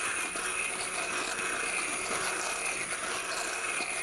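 Handheld immersion blender running steadily, its blade churning corn chowder that is getting thick in a saucepan, with a steady high motor whine.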